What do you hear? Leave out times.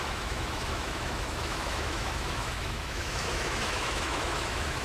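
Small waves washing against the shore.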